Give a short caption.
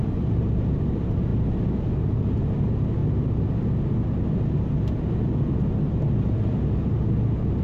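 Steady low rumble of a car cruising at speed: tyre and engine noise heard from inside the car.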